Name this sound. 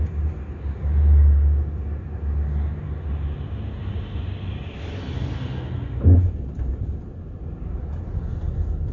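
car interior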